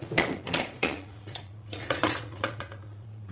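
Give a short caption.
Plastic storage tub being opened and rummaged.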